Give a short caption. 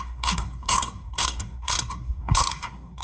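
Hand ratchet clicking as it tightens a rear differential fill plug.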